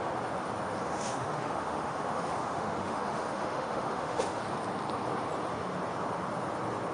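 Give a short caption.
Riverside ambience: insects trilling in a steady high-pitched drone over a steady low rush of background noise.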